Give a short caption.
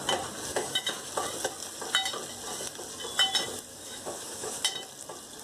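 Chopped onion and ginger sizzling in hot oil in a nonstick pot, stirred with a spoon that clicks and scrapes against the pot several times.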